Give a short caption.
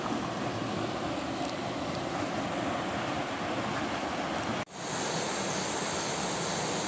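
Rushing water of a rocky stream, white water tumbling over boulders: a steady, even roar.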